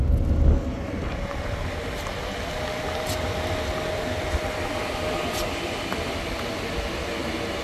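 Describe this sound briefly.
A car driving on a road, heard from inside the cabin: steady engine and road noise.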